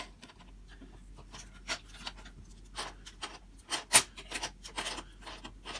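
A pair of pliers turning a small axle bolt out of a stroller's front swivel mechanism, metal on metal: irregular scraping and clicking as the jaws grip and turn, with one sharp click about four seconds in.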